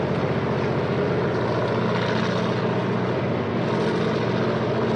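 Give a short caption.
Snowplow truck's engine running steadily under a constant wash of noise, its low hum wavering up and down in pitch now and then.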